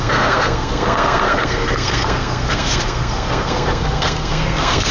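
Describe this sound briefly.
Felt-tip marker scratching across sketchbook paper in a series of short, irregular strokes, over a steady low hum.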